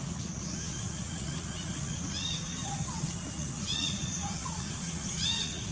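Short arching bird calls repeated every second or so, starting about two seconds in and getting louder near the end, over a steady low hum.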